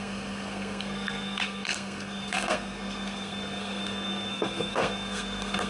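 A handful of short, sharp plastic clicks and snaps, about six spread irregularly with the loudest about four and a half seconds in, from handling the Nokia 5230 phone and prising open its back cover to change the SIM card. Under them run a steady low hum and a faint high whine that starts about half a second in.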